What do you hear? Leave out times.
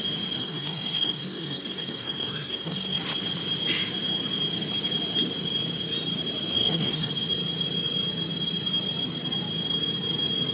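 Insects calling in one steady, unbroken high-pitched tone over a low background rumble.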